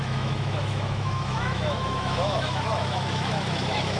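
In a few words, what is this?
car engine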